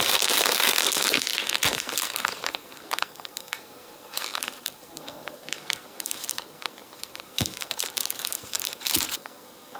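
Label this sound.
plastic wrap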